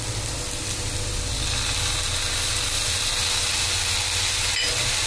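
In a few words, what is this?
frying food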